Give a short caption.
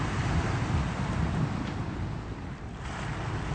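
Small waves washing onto a pebble shore.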